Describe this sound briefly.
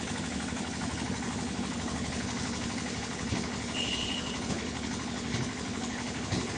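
Pressure washer spraying water onto the SUV's body and wheels, a steady hiss.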